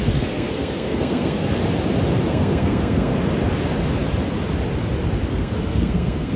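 Surf breaking and washing up the beach, with gusty wind buffeting the microphone.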